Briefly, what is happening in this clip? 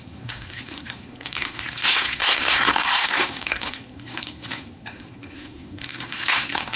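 Foil wrappers of 2021 Panini Prizm Baseball card packs being torn open and crinkled by hand, in repeated bursts of crackling and tearing with short pauses between.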